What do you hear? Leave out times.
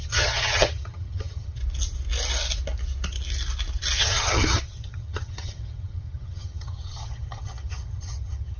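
Paper being torn by hand in a series of separate rips.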